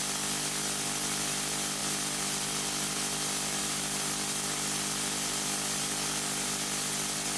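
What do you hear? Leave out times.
Steady hiss with a low electrical hum from the microphone and room, with no other sound standing out.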